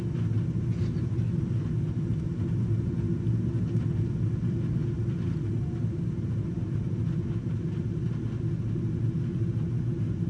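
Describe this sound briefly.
Steady low rumble of a Boeing 777-200's jet engines and airflow, heard inside the passenger cabin as the airliner climbs after takeoff.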